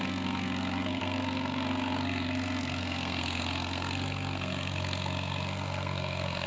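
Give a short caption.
Farmall tractor engine running steadily while pulling a spring-tine harrow through loose soil.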